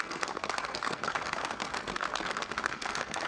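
Crowd applauding, with dense, steady clapping.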